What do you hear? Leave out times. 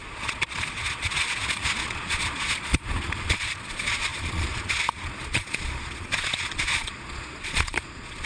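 Plastic sled sliding fast over crusty snow: a continuous hiss and scrape of the sled's base, broken by frequent bumps and knocks as it rides over the uneven surface.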